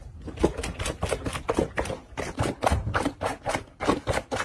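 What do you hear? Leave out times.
A dog eating dry food from a metal bowl.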